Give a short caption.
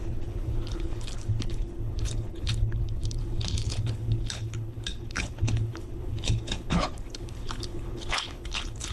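Kitchen knife cutting and working inside a freshly opened chub mackerel, with wet squelching of the innards and irregular clicks and scrapes of the blade against the cutting board. A steady low hum runs underneath.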